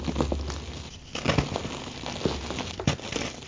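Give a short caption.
Hands crushing and crumbling blocks of gym chalk into powder: a continuous gritty crunching dotted with many sharp little snaps.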